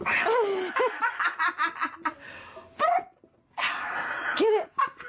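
A person laughing in several bursts of quick, breathy ha-ha sounds, with short gasps between.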